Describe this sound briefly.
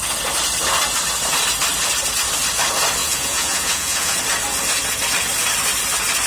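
Tractor-driven flail mower made for grass and stone, shredding dry grass while the tractor engine runs under load. The sound is a loud, steady hiss that does not let up.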